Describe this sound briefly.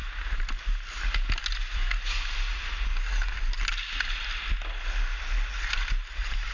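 Ice-hockey skate blades carving and scraping on the ice in a rhythmic swishing, under heavy wind rumble on a helmet-mounted camera's microphone. Sharp clicks of the stick on the puck and ice come through several times.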